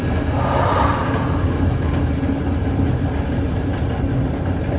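Steady, low rumbling ambient soundscape from a meditation app playing without a break.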